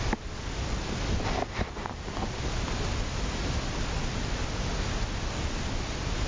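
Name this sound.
rifle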